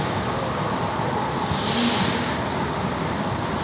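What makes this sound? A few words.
bird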